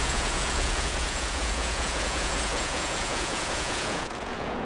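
A loud, steady rushing noise with a deep rumble underneath, fading out about four seconds in.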